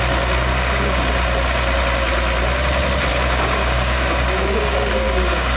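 Caterpillar excavator's diesel engine running at a steady speed while the machine works its arm and bucket in loose soil.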